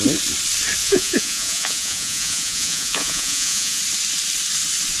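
Food sizzling steadily in a hot pan as it is stir-fried, with two sharp clicks partway through.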